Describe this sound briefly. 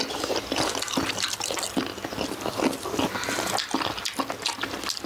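Wet, close-miked chewing and mouth smacking on soft steamed pork skin: a rapid, irregular run of sticky clicks and squelches.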